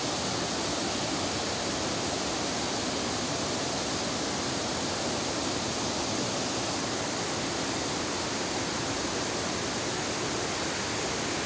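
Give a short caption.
Fast-flowing mountain river rushing over boulders in white-water rapids.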